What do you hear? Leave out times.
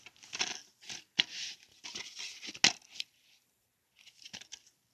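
Plastic DVD case being handled and opened, rustling with sharp clicks.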